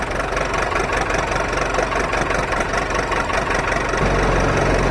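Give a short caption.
Diesel engine sound of a JCB backhoe loader, chugging in a fast, even rhythm.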